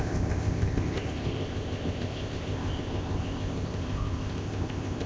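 2008 GMC chipper truck's engine idling with a steady low hum while the raised chipper box is lowered on its dump hoist.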